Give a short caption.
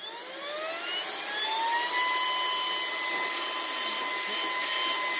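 Ryobi 18-volt ONE+ cordless stick vacuum motor starting and spinning up to max speed: a rising whine over a rush of air that settles into a steady high whine.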